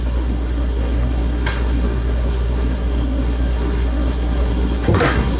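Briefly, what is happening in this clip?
A steady low mechanical hum.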